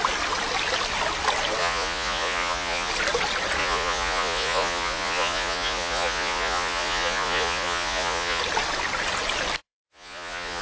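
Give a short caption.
Shallow stream running over pebbles, a steady babbling with fine trickling.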